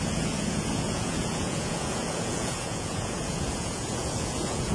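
Steady rushing noise of a river in flood, with fast muddy floodwater churning and surging along a bridge embankment.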